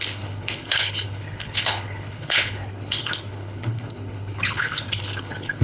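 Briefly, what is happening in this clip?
Knife trimming fat off raw chicken backs on a plastic-wrapped board: scattered small wet clicks and squelches.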